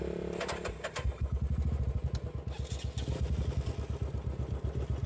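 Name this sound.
motorcycle engine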